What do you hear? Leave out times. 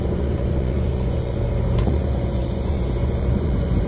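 Diesel engine running steadily as a JCB 3DX backhoe loader digs and loads soil into a tractor trolley.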